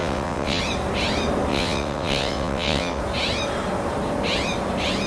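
A bird calling faintly in the background: a string of short, high chirps, each falling in pitch, repeated about twice a second.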